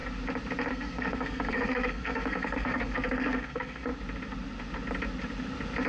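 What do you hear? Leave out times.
A vehicle driving along a winding road. The engine and road noise run continuously, broken by many small rattling clicks.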